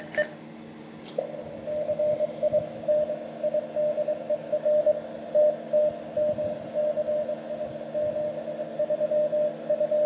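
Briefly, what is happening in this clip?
Morse code sent on a bug key.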